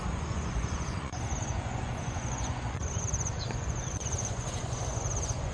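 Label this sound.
insect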